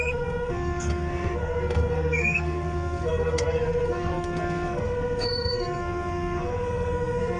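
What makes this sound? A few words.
siren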